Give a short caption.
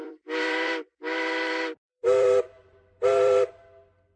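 Steam locomotive chime whistle sounding a chord of several tones in separate blasts.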